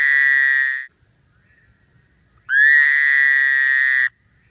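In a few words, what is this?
frog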